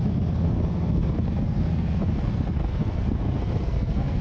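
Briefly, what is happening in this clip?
Harley-Davidson Sportster S's V-twin engine running at a steady cruise, with wind rushing over the microphone.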